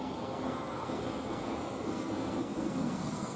Sound effects > Vehicles
Plane Flying Overhead
The sound of N265AK, a Boeing 737-900 operating as Alaska Airlines flight 1296, passing over the Laurel Airport Parking Garage upon landing at the San Diego International Airport on October 3rd, 2025. The sound comes from a video I recorded on my Panasonic HC-V180K camcorder.